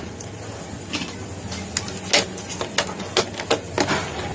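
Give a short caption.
Scattered clicks and taps of hands working plastic latches and parts inside a sheet-feed scanner.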